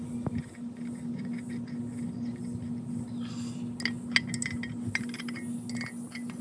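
Irregular metallic clicks and clinks of a steel wrench being handled against threaded fittings on an aluminium oil cooler, getting busier about three and a half seconds in, over a steady low hum.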